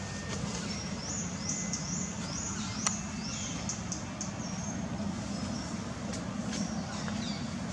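Outdoor ambience: a steady low rumble like distant engine traffic, with a run of high, rising chirps repeating a few times a second from about one to four and a half seconds in. There is a sharp click about two and a half seconds in.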